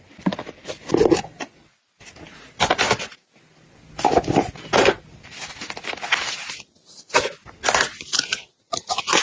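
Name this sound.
handling noise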